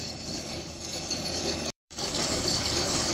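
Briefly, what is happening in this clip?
Caterpillar 120-series motor grader working a gravel road: its diesel engine runs under load and the blade scrapes gravel and stones.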